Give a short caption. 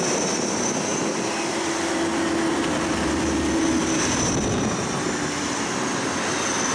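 Siemens Combino tram running along the street, heard from inside the passenger cabin. A steady rumble of wheels and running gear is joined several times by a faint high whine that rises and falls.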